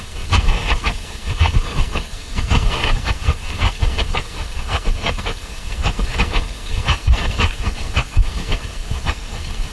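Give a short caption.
Wind buffeting a GoPro Hero 4 Black action camera's microphone while walking: an uneven low rumble running throughout, with many small irregular knocks.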